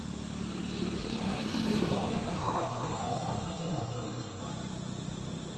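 Insects calling steadily in a high continuous trill. A broader rush of noise swells about half a second in, peaks around the middle and fades again.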